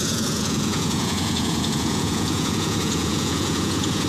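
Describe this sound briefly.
New Holland combine harvester running while cutting rice: the engine and threshing machinery make a loud, steady drone that does not let up.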